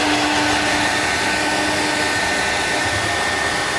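Handheld hair dryer running steadily, drying a poodle's wet coat: a constant rush of air with a faint high whine.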